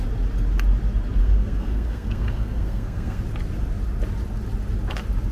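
Steady low rumble of city road traffic, with a few faint ticks scattered through it.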